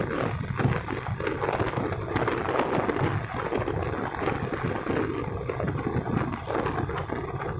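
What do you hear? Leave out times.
Honda CB Shine 125 cc single-cylinder motorcycle riding at highway speed: a steady engine drone mixed with wind rushing over the microphone.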